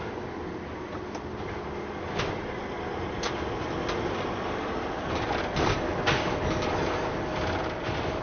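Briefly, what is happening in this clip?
Inside the cab of a MAN TGE van on the move: its 2.0 four-cylinder turbodiesel running under steady road and tyre noise, with a few sharp knocks and rattles.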